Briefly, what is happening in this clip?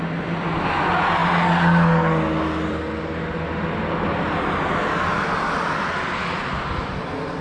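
Cars passing at speed on a racetrack, engines running hard.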